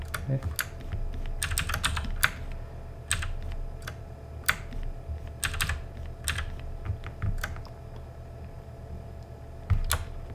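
Computer keyboard keys and mouse buttons clicking in irregular clusters, with a pause of about two seconds late on before one last click.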